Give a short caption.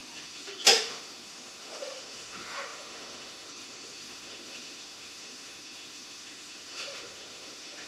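Metal camping pot being scrubbed and knocked against a ceramic washbasin.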